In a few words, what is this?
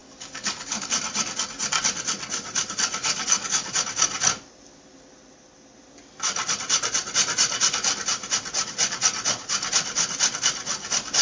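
grater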